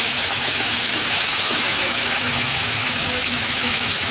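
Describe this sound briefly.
Prawns dropped into hot oil in a metal wok.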